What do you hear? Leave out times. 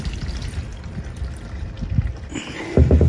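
Diesel fuel trickling and dripping faintly from a just-removed Duramax fuel filter into a drain pan.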